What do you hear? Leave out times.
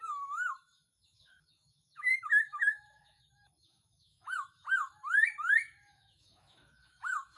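Black-throated laughingthrush singing.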